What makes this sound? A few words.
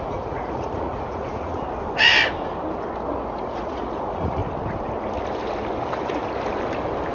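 bird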